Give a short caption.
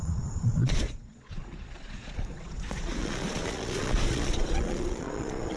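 Low rumbling thumps of handling and movement along a grassy bank.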